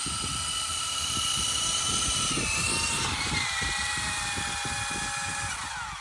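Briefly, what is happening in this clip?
Small battery-powered RC helicopter's electric motor and rotors running with a steady whine over a gusty low rumble.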